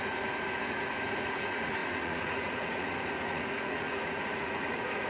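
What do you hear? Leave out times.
CNC turn-mill machine milling a chucked workpiece with a driven end mill on its live-tooling spindle: a steady machine whine with several held tones over cutting noise.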